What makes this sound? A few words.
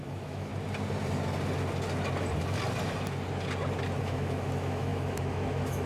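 jeep engine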